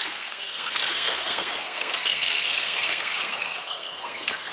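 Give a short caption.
Scale RC 4x4 truck's motor and gears whining, the pitch gliding up and down as it is throttled through mud and slush.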